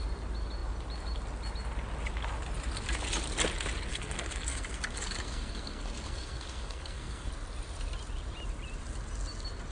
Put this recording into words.
vorbeifahrt eines fahrrads über stillgelegtes bahngleis am frühen abend, soundmap nrw: topographic field recordings & social ambiences